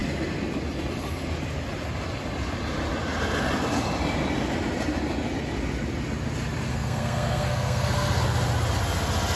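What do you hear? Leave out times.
Freight train rolling past, flatcar wheels clattering on the rails.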